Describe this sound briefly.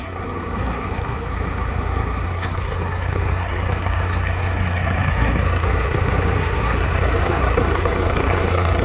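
Sonalika DI 60 tractor's diesel engine running steadily while it hauls a loaded soil trolley over a dirt track.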